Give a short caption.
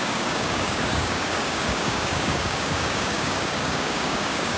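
Water pouring over a low stone weir into a river: a steady, even rushing.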